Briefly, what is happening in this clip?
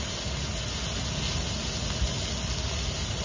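Meat slices, garlic cloves and mushroom slices sizzling steadily on a hot mini camping griddle.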